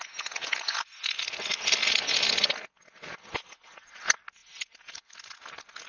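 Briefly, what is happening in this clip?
Snack packaging handled up close: foil and plastic wrappers crinkling in several long stretches, between light clicks and taps as sweets and chocolate-coated biscuit sticks are set onto a wooden platter.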